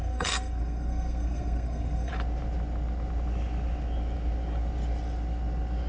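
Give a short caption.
Small metal parts of an ignition module being handled on a wooden workbench.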